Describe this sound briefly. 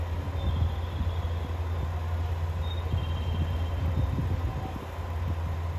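Two-car diesel railcar standing at the platform with its engine idling: a steady low drone.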